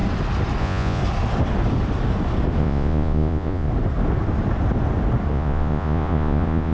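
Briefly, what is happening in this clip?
Wind rushing over the microphone of a handlebar-mounted camera on a bicycle riding at speed, a steady rumbling noise mixed with road and traffic noise.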